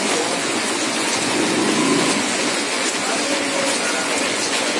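Heavy rain falling onto standing floodwater on a road, a steady hiss.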